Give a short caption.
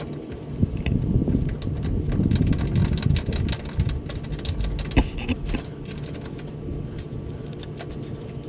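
Metal hardware clinking and rattling as a linear actuator's steel bracket is offered up and bolted to a truck frame by hand, with many sharp clicks.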